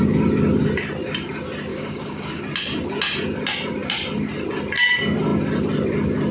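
A low steady hum fades out about half a second in. Then metal strikes metal: four sharp taps about two a second, and a second later one louder clank that rings briefly.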